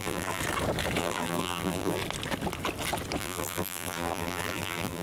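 Scattered clicks, knocks and rustling from fish being taken out of a gill net by hand.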